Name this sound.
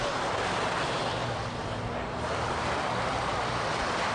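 ocean waves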